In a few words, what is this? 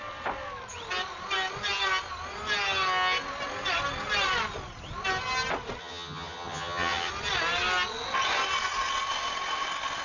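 power planer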